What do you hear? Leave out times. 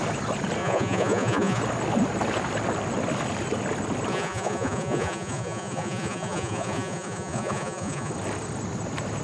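Kayak paddle strokes splashing as a Westside Boat Shop Marauder racing kayak pulls away from the bank, fading to faint lapping water.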